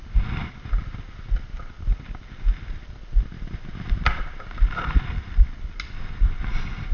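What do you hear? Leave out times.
Handling noise from a GoPro camera being moved about by hand.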